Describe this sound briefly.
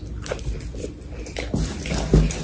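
Close-miked chewing and biting of crispy fried pork chop.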